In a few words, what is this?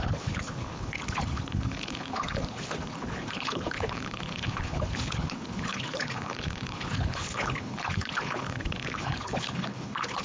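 kayak hull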